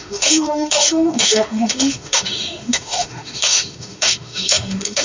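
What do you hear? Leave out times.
Small irregular metal clicks and scrapes of a screwdriver turning a screw terminal and a thin wire being fastened to a rice cooker's switch part.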